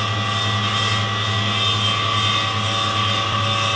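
Electric stand mixer running at a steady speed, its motor giving a low hum with higher steady tones above it as the beater mixes cake batter in a stainless steel bowl.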